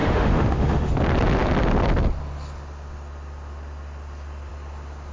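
Discharge air from a running York heat pump's condenser fan blowing hard across the microphone, a loud rush for about two and a half seconds that cuts off suddenly. Behind it, the running outdoor unit's steady low hum.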